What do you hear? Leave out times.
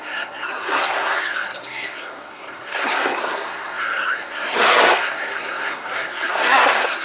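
Crackling and snapping of feet moving through dry leaves and twigs in brush.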